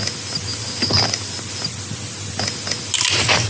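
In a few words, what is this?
footsteps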